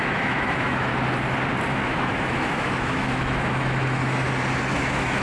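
Steady railway-station background noise: an even rushing sound with a constant low mechanical hum underneath, unchanging throughout.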